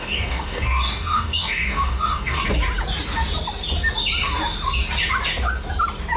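Young Australian Shepherd puppies squeaking and whimpering in many short, high squeaks, with a single soft knock about halfway through.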